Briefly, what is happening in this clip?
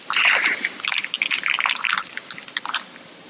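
Kitchen scissors snipping through a plastic rice pouch.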